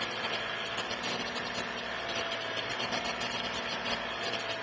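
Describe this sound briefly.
Tractor engine running steadily, close to the microphone.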